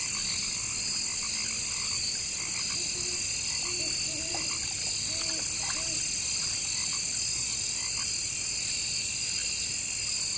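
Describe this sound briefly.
Frogs croaking in short runs of three or four low notes, a few times, over a steady high-pitched chorus of crickets.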